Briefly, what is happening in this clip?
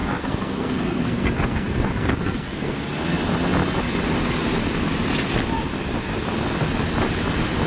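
Motorcycle being ridden through city traffic: its engine runs steadily under wind buffeting on the microphone, with road and traffic noise around it.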